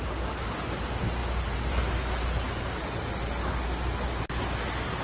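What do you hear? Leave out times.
Steady rush of falling and splashing water from water slides and a churning pool, with a low rumble underneath.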